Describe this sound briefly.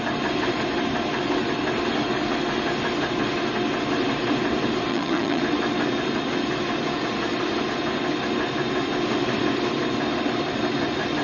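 Metal lathe running steadily under a cut: spindle drive and gearing humming while the tool peels long, stringy chips off the spinning workpiece.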